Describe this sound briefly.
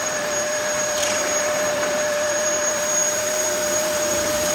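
Dyson DC08 cylinder vacuum cleaner running steadily with a constant whine, its turbine floor head, which has stopped working, being pushed over carpet. A few brief crackles now and then.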